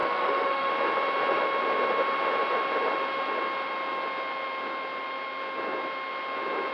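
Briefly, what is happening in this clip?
Brushless electric motor of an FPV flying wing (DYS Fire 2206 2300KV with a Gemfan 6x4 propeller) whining steadily in flight, heard from the onboard camera, with a buzzing rattle from the airframe's vibration.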